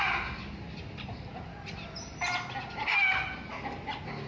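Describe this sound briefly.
Chickens in the yard.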